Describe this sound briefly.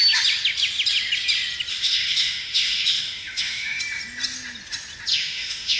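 Dawn chorus of wild Australian birds: many overlapping chirps, trills and short whistled calls, dense and continuous.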